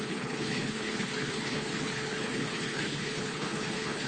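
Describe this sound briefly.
Single-engine light aircraft's piston engine and propeller running steadily, heard from inside the cockpit as a loud, even drone.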